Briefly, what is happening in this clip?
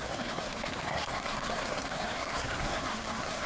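Cooking on a portable gas stove: a few knocks and crinkles as the steel pot and noodle packets are handled.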